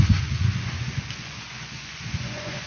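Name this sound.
congregation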